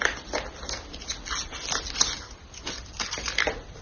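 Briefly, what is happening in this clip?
Two cats licking and smacking at squeeze-tube cat treats.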